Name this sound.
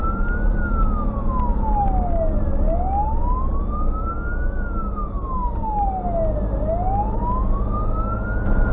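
siren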